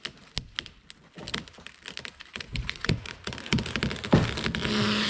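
Wood of a rotten dead tree cracking and splintering at its felling notch as the trunk gives way, the cracks coming faster and faster. A loud crack near the end is followed by a rushing noise as the tree starts to go over.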